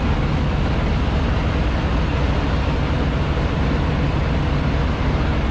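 Semi-truck diesel engine idling steadily, a constant low rumble with a hiss over it.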